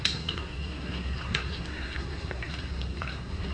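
Close-miked eating sounds: people biting and chewing celery sticks and sauced chicken wings, with scattered small wet clicks and crunches over a low steady hum.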